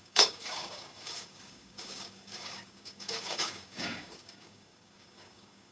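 Hands handling a rolled paper sheet while pinning it: two sharp clicks at the start, then a few softer rustles and taps that stop about two-thirds of the way through.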